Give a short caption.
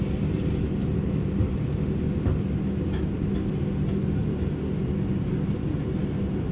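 Moving subway train heard from inside the car.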